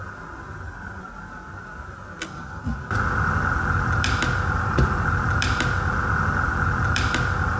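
Rocker switch on a Leister Hotwind System hot-air blower clicking several times, some clicks in quick pairs, as it is pressed to step through the setup menu. Under the clicks is a steady rushing noise that grows louder about two and a half seconds in and drops back near the end.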